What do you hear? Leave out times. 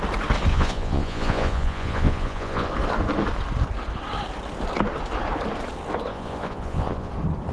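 Mountain bike riding down a dirt singletrack, heard from a camera on the bike or rider: tyres rolling over dirt and roots, with the bike knocking and rattling over bumps, and a constant low rumble of wind on the microphone.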